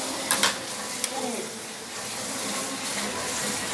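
A few light clicks of a scoop against a powdered-milk tin and a glass, over a steady background hiss.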